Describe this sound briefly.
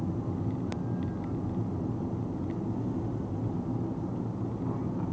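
Steady cabin road noise of a Nissan Note e-POWER driving on the highway: an even low rumble of tyres and road, heard from inside the car, with a few faint clicks.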